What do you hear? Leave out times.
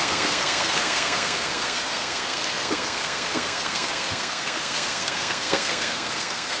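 Wind rustling through trees, palm fronds and bamboo.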